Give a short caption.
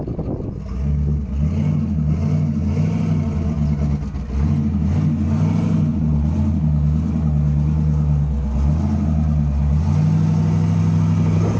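1979 Jeep CJ7's engine running under changing throttle as it drives through loose dirt, revving up and easing off again and again.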